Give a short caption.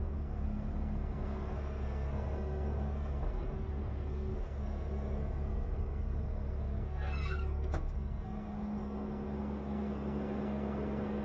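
Bobcat skid steer's diesel engine running steadily, heard from the operator's cab.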